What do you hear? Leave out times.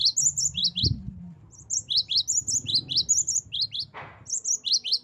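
Great tit singing: phrase after phrase of rapid, high, down-slurred notes repeated in quick series.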